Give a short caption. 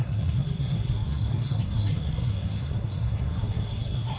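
Countryside ambience: insects trilling in stretches.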